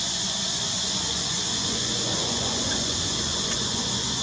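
Steady high-pitched chorus of forest insects, over a low rumble.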